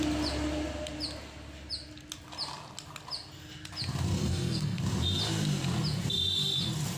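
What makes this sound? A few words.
bird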